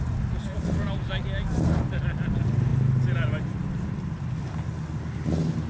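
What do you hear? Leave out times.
Car engine idling with a low, steady note, with voices over it.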